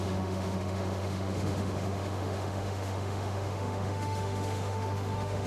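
Inside a Peugeot 504 driving at highway speed on a rain-soaked road: a steady low engine drone under the hiss of tyres on wet tarmac and rain on the car. A thin whine joins about halfway through.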